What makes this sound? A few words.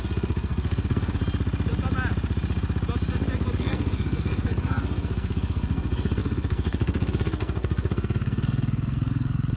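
quad engine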